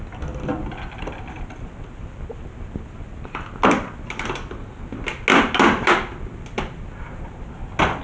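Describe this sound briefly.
Irregular clicks, knocks and rattles of an LCD monitor panel being taken apart by hand: its sheet-metal backlight frame and plastic parts are worked loose and handled.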